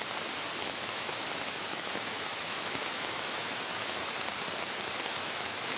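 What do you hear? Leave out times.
Steady rain falling.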